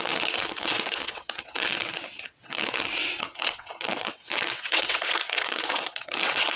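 Clear plastic bag of glass seed beads being handled and worked open by hand, the thin plastic crinkling and crackling in a run of short bursts.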